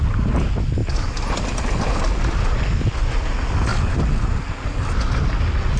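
Wind buffeting the microphone of a mountain bike's action camera on a fast trail descent, a steady low rumble, with scattered clicks and knocks as the bike rattles over the rough trail.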